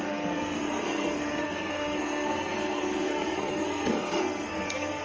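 Cylinder-head surfacing mill running, a steady motor whir with a constant low hum, while the cutter head is brought down toward the head without yet cutting.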